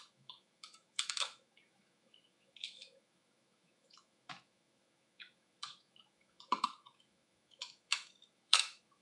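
Close-miked eating of snow crab: irregular sharp clicks, smacks and crackles from chewing the crab meat and from breaking the crab-leg shells by hand. The loudest snaps come in the second half.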